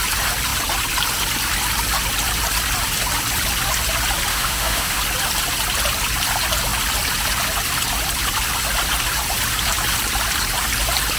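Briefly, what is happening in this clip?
Bell-shaped fountain jet splashing steadily into its basin, an even rush of falling water, over a steady low rumble.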